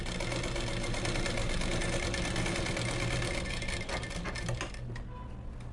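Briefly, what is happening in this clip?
Sewing machine stitching a seam through blouse fabric, running at an even fast rate.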